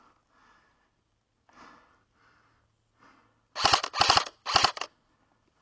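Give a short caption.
Airsoft rifle firing short bursts of rapid clicking shots.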